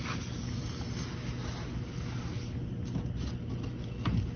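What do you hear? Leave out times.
Cat eating dry kibble from a bowl: faint, irregular crunching and small clicks.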